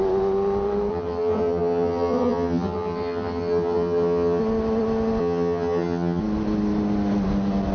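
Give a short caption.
Kawasaki ZX-6R inline-four engine heard from the rider's seat while riding.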